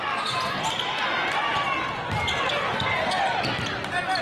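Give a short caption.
Live sound of a basketball game in a gym: a basketball being dribbled on the hardwood floor, sneakers squeaking, and the crowd's chatter, all echoing in the hall.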